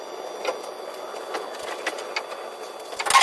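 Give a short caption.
A few scattered knocks of lumber being handled.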